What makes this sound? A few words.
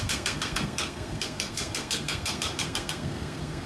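clicking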